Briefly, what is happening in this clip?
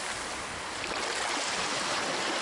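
Sea surf and wind on a beach.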